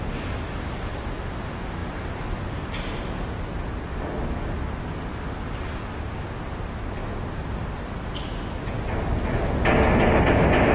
Punto Franco Nord, Trieste, Italy - wind moves iron gate
second try, a bit more distant.